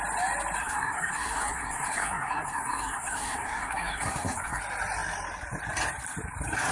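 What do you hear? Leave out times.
Massey Ferguson 385 tractor's diesel engine running steadily while its hydraulics tip a loaded trailer.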